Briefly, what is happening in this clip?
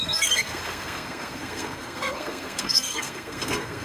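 Small boat under way on a lake: a steady low rumble with water noise along the hull and a few scattered knocks and clicks.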